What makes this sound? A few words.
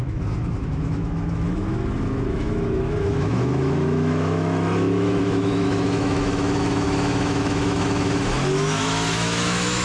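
car engine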